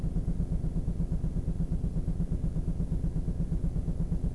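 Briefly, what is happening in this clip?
A low, steady hum with a fast, even flutter in loudness and no other sound above it.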